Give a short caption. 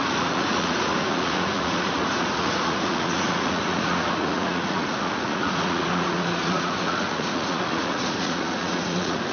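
Freight train of tank cars and covered hopper cars rolling past, its steel wheels clattering on the rails in a loud, steady rumble that runs without a break.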